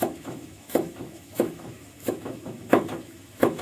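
Steel cleaver chopping red chilies on a thick round wooden chopping board: six sharp knocks of the blade into the wood, evenly spaced about two-thirds of a second apart.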